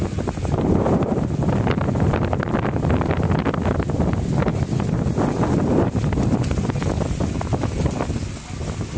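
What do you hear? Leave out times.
Wind buffeting a phone's microphone.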